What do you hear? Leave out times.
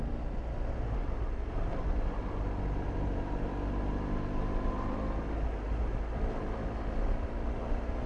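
Triumph Tiger Explorer 1200's three-cylinder engine heard from on board while riding. The engine note rises several times as the bike pulls through the gears, over a steady low rumble.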